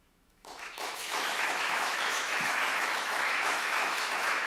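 Audience applause: after near silence, clapping breaks out suddenly just under half a second in and swells within about half a second to steady, full applause.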